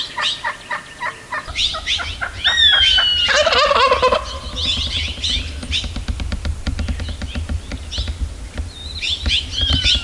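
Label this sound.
turkey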